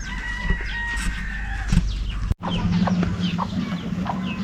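Chickens calling. After a cut about halfway through there is a quick run of short, high, falling peeps, two or three a second, over a steady low hum.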